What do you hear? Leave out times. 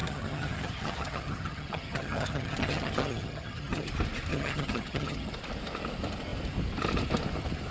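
Downhill mountain bike rolling fast over a rocky, rooty dirt trail: a continuous rattle of tyres on dirt and rock, chain and frame, broken by frequent sharp knocks.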